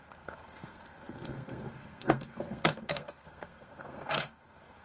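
Kitchen utensils (a knife, a metal spoon and chopsticks) being handled and set down on a plastic cutting board: a few sharp clicks and knocks about two to three seconds in, then a short scraping rustle near the end.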